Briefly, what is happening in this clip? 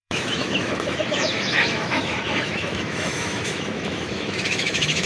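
Small birds chirping and twittering: many short, high chirps and a few falling whistles over a steady outdoor background.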